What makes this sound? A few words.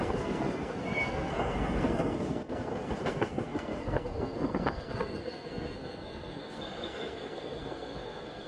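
train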